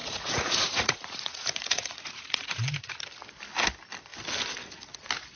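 Dry fallen leaves crackling and rustling as someone moves through leaf litter and pushes among low plants, with a few sharper snaps, the loudest about three and a half seconds in.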